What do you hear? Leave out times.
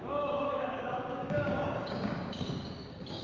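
Basketball bouncing on a hardwood gym floor, with players' voices calling out during play, all echoing in a large hall.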